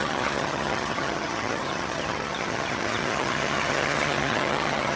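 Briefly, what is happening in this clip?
Steady street traffic noise, with a car driving past close by.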